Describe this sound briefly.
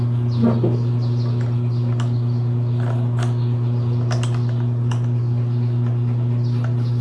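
Scattered small clicks and taps of hand tools working on a scooter's front-fork parts.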